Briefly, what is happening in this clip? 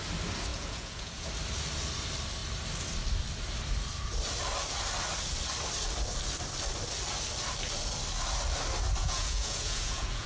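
Garden hose spray nozzle jetting water against a boat hull, a steady hiss of spray and splashing as the cleaner is rinsed off.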